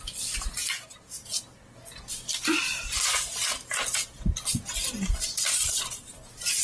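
Paper play-money bills rustling and crinkling as hands pile them over plush toys, in a string of short, irregular rustles.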